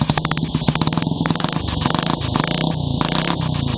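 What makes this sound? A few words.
motorcycle engine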